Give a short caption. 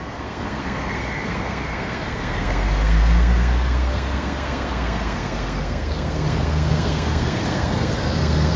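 City street traffic.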